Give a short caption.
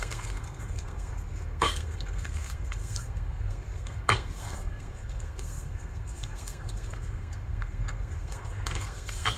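Sheet of origami paper being folded and creased by hand on a table: scattered sharp taps and crackles as the folds are pressed down, over a steady low hum.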